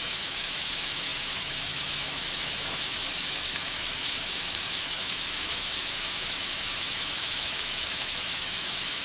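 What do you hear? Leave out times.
Shrimp wrapped in thin-sliced pork belly sizzling steadily on a hot grill plate, an even hiss like light rain.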